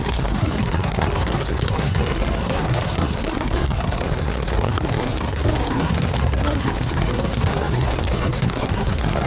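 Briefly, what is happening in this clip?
Harsh noise wall: a loud, dense, unchanging wall of distorted static, heaviest in the bass, with no rhythm, pitch or variation.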